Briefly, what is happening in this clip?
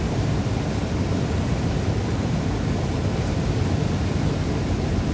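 Rushing river water, a steady, unbroken rush.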